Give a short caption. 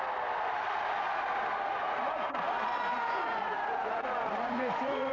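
Studio audience applauding and cheering, with shouts and whoops mixed into the clapping, at a steady level throughout: an applause-meter vote.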